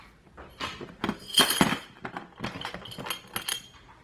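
Small metal trinkets and junk jewelry clinking together as a hand sorts through a pile of them: a run of light, sharp clicks with a faint high ring.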